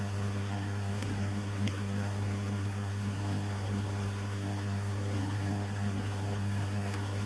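2002 Maytag Atlantis top-loading washing machine agitating a load: a steady motor and drive hum, with water and clothes churning around the agitator.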